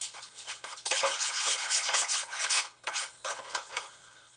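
A utensil scraping and stirring inside a metal baking pan: a run of scraping strokes of uneven length with short pauses between them.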